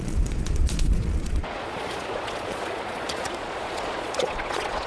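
A wood campfire crackling with sharp pops over a low rumble, which cuts off suddenly about one and a half seconds in. A shallow river then flows with a steady rushing hiss and small splashes as a pot is dipped into the water.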